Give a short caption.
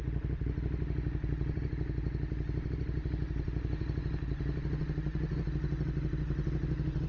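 Motorcycle engine running steadily at low revs as the bike rolls slowly.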